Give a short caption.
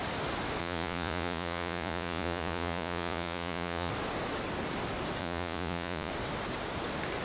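Steady, even hiss of background noise with no distinct sounds standing out.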